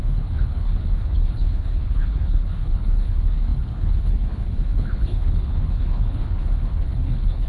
大安森林公園, Taipei City - Humming
in the Park, Bird calls, Foreign care workers are humming